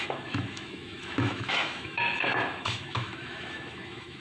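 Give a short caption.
Wooden rolling pin rolling out pizza dough on a stone countertop: soft rubbing swishes broken by sharp wooden knocks against the counter.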